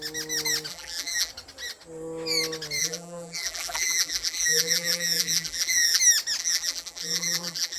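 Birds chirping densely and rapidly throughout, with a low, drawn-out voice-like 'ohh' sounding four times.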